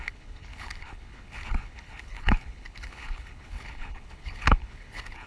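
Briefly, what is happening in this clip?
Crunching and scraping on glacier ice as someone moves over it, with four louder sharp knocks spread through.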